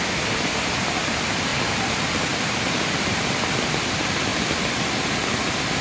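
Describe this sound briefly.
Waterfall running, a constant, even rush of falling water, with heavy rain falling.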